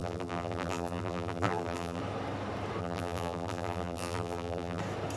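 Metal ladle stirring a chicken and vegetable stew in a stainless steel pot, with faint clinks and a knock against the pot about 1.5 s in, over a steady low hum.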